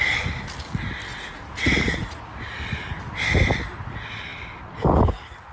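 A man breathing hard in slow, regular breaths, about one every second and a half, with low thumps in time with them; the loudest thump comes near the end. He is out of breath from climbing a steep hill.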